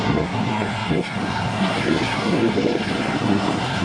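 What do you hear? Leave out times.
John Deere 7850 self-propelled forage harvester with a Kemper header chopping downed sorghum: a steady engine and machinery drone with several high whining tones held level, over an irregular low rumble.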